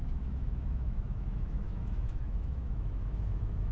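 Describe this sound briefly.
Steady low engine and road rumble of an RV heard from inside its cab while driving in city traffic.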